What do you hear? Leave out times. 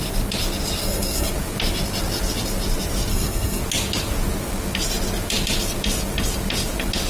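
Chalk writing on a chalkboard: irregular sharp taps and short scrapes as each letter is formed.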